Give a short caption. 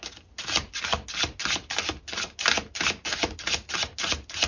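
Typing on a keyboard.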